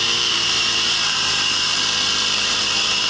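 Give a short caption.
Off-road vehicle engine running under way.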